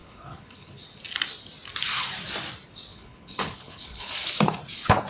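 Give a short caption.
Paper rustling as a large-format book is opened and its pages turned by hand.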